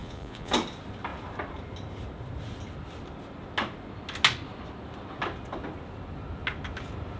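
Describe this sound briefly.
Kitchen work in a small restaurant: scattered, irregular knocks and clicks of dishes, utensils and cupboards over a low steady hum.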